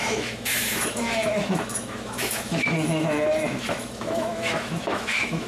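A dog whining and whimpering in short pitched bursts during play with a toy, with several sharp clicks or taps in between.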